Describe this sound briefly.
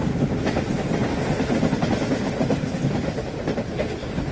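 Awam Express passenger train running fast, heard from a coach window: a steady, loud rumble of steel wheels on rail with continual clickety-clack.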